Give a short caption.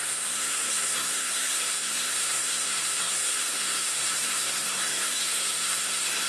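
Die grinder with a long-shank cutter bit running steadily, cutting metal inside a big-block Chevy cylinder head's exhaust port to level out a hump in the port wall.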